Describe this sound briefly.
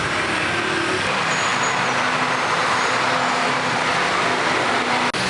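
City street traffic.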